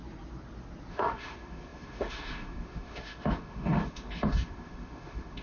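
Kitchen knife knocking on a cutting board while slicing cooked chicken breast: a handful of short, sharp knocks at irregular intervals, the first the loudest.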